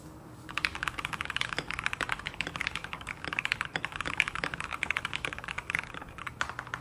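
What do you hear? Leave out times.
Fast continuous typing on a KBD67 Lite mechanical keyboard with lavender switches lubed with Krytox 205g0 and fitted with switch films, and PBT keycaps.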